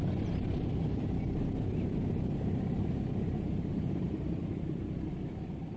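Low rumble of a departing double-headed pair of class 751 'Bardotka' diesel locomotives, growing quieter as they draw away.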